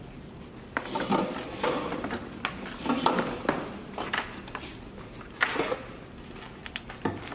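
Irregular clatter and clinks of objects handled on a table, heaviest in the first half and thinning out near the end.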